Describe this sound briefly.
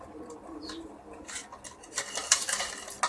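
Metal spoon stirring a fruit drink in a plastic pitcher.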